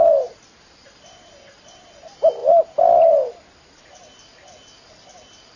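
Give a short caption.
Spotted dove (tekukur) cooing, a lure call for attracting spotted doves.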